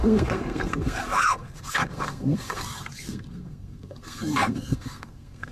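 Water splashing as a crappie is scooped up in a landing net and lifted out of the lake, with a few short, sharp splashes, the loudest about one and one and a half seconds in and another about four seconds in.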